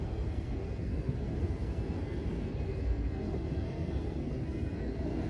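Freight train of enclosed autorack cars rolling past on the rails, a steady noise of wheels on track as the last cars go by.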